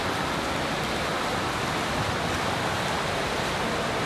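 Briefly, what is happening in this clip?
Steady, even wash of noise in an indoor swimming pool hall: swimmers splashing and churning the water, blended with the hall's echoing din.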